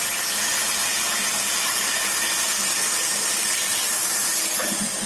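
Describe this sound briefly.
DeWalt track saw cutting along its rail through a door, with a Milwaukee shop vacuum pulling dust from the saw's port.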